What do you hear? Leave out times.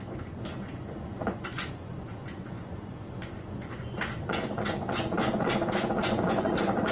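Metal clicking as a nut is run down and tightened on a bolt of the sector antenna's steel U-bracket. It starts as scattered clicks.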